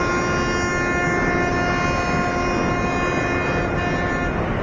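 A cruise ship's horn sounding one long, steady blast that cuts off about four and a half seconds in, over a steady low rumble.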